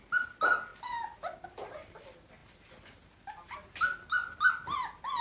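Weimaraner puppies whining: a string of short, high-pitched whines, each rising and falling in pitch. After a lull of about a second and a half midway, the whines come faster, about three a second near the end.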